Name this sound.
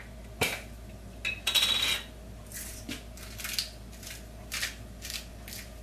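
spice grinder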